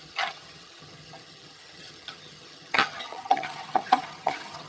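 Peanuts frying in oil in a metal pan with a faint sizzle. About three seconds in, a wooden spatula starts stirring them, knocking and scraping the nuts against the pan several times a second.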